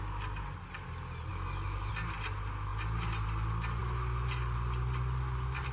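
Kubota M6040SU tractor's diesel engine running steadily under load while pulling a disc harrow through dry soil, with scattered sharp clicks over it.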